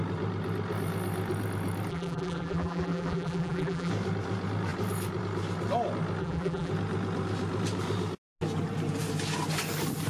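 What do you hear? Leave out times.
Boat engine idling steadily.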